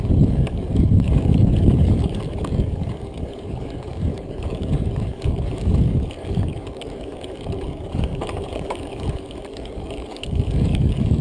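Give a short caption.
Mountain bike riding over a rough dirt road, with tyre rumble and rattling.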